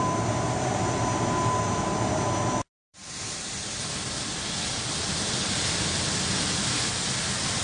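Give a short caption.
Industrial pasta-line machinery running with a steady hum and whine.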